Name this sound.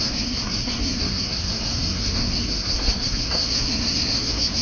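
cicadas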